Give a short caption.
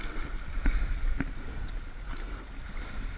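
Rowing eight under way at a rate of 28 strokes a minute.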